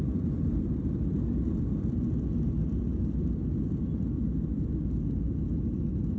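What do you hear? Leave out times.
Boeing 737 jet engines at takeoff thrust, heard inside the cabin as a loud, steady, deep rumble with runway roll.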